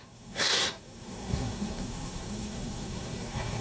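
A single short breath through the nose, about half a second in. After it only a faint steady low hum remains, with a small tick near the end.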